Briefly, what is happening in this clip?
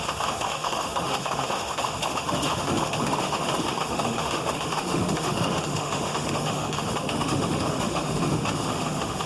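Steady rain falling during a thunderstorm, a dense patter of drops.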